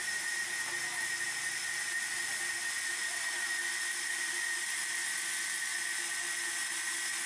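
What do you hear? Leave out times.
Sawmill band saw cutting lengthwise through a log: a loud, steady hiss with a high whine.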